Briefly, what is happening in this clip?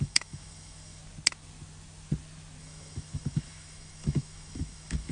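Computer keyboard typing in irregular bursts of keystrokes, heard mostly as low thumps, over a steady low electrical hum.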